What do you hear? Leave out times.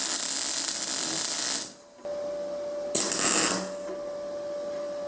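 R-Tech MIG welder arc crackling as galvanized steel pipe sections are welded: several short tack welds.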